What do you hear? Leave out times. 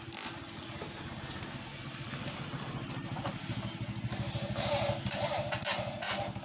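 Cordless drill driving long screws into the plywood lid of a small speaker box.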